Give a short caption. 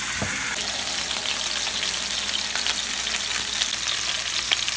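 Sirloin steaks searing in hot olive oil in a nonstick frying pan: a steady sizzle with small crackling pops.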